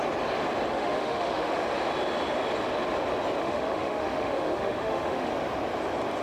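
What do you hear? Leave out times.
Two DB Class 218 diesel-hydraulic locomotives hauling an Intercity train across a high steel railway bridge.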